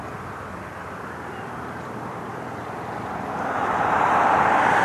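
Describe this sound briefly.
South Australian Railways Brill railcar running as it draws away.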